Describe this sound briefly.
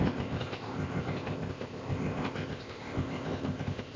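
Marine Liner electric train passing close by.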